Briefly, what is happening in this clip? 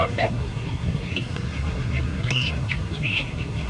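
A flock of Muscovy ducklings peeping continuously, many short high chirps overlapping, while they feed from a tray, with a steady low hum underneath.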